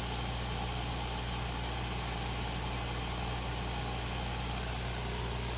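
DRASH trailer's diesel generator and its HVAC package unit running together, a steady, unchanging machine drone with a low hum.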